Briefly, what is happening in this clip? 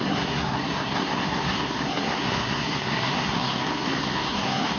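Eurocopter AS350 B3 helicopter running on the ground, its single turbine engine and turning main rotor holding a steady whine and rotor noise without change.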